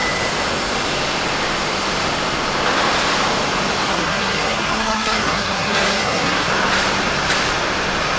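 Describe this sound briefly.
Boeing 737-700 airliner's jet engines heard from a distance as it touches down and rolls out along the runway.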